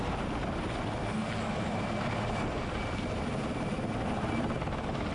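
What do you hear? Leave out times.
RAF Puma twin-turbine helicopter running steadily, rotor and engines together, with a steady high turbine whine over a low hum.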